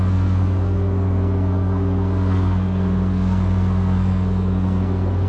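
Engine running steadily at a constant speed, a loud low drone that holds one pitch throughout.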